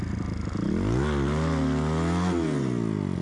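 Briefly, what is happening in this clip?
Kawasaki KLX140-based 170 cc big-bore single-cylinder four-stroke dirt bike engine with a BBR D3 exhaust, on-board, pulling through deep powder snow.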